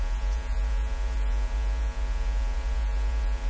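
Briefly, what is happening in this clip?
Steady electrical mains hum with a dense stack of overtones, with no speech over it.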